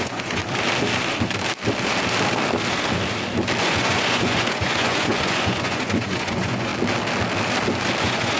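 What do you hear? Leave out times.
Heavy thunderstorm downpour: a steady rush of rain with a dense patter of sharp drop hits close to the microphone.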